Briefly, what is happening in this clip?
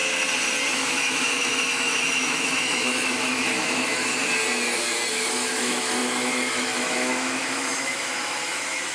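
Angle grinder cutting into a steel mounting bracket.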